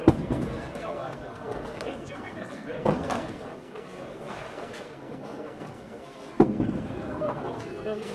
Lynnwood Bowl - Bowling Alley
Bowling truly is The Sport of Kings. Where else can you get such instant feedback and wild enthusiasm for every good shot? What other sport encourages participants to drink beer?
Major elements:
* Strikes, spares and the occasional gutterball
* Pin-setting machines
* Appreciative bowlers
* A cellphone